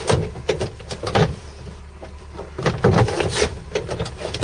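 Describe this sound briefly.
Irregular knocks and rustles from the camera being handled and moved about the pickup's cab, over a steady low hum.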